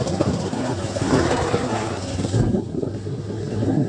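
Motorcycle running on the move, a steady engine and road noise, with a hissing rush over the top that drops away about two and a half seconds in.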